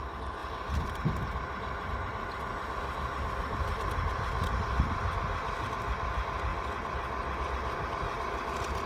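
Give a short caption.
1/16-scale RC Panzer IV tank running over rough dirt: a steady rhythmic engine sound with small clicks from the running gear, growing steadily louder as the tank comes toward the microphone.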